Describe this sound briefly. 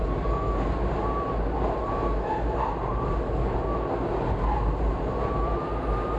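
Toronto subway train running through a tunnel: a steady rumble of wheels on rail with a high, slightly wavering whine held throughout, and a few sharp clicks from the track.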